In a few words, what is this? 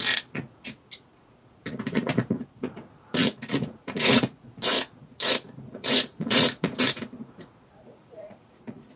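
ratchet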